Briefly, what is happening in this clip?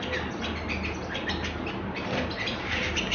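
Several caged canaries chirping in short, sharp high calls scattered throughout, over a steady low background hum.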